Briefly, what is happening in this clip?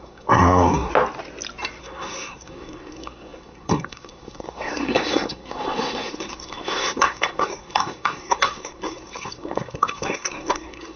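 Close-up eating sounds: chewing and crunching food, with stainless-steel chopsticks and spoon clicking against a metal bowl.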